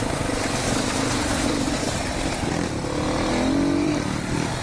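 Motorcycle engine running while riding, with a steady low rumble and a brief rise in pitch about halfway through.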